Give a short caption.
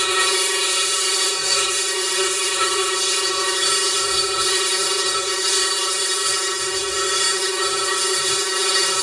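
AC TIG welding arc from an Everlast 210EXT on aluminum, run at 200 Hz AC frequency with the triangle waveform: a steady, unbroken high-pitched buzz.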